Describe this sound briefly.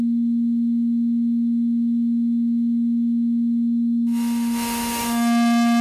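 Harvestman Piston Honda Mk II wavetable oscillator droning at one steady pitch.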